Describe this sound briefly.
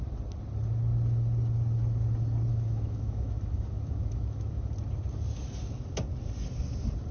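Car driving on a snow-covered road, heard from inside the cabin.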